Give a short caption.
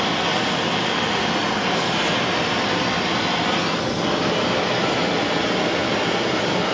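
Propane torch burning steadily with a continuous rushing hiss as it heats a copper locomotive boiler for silver soldering (silver brazing).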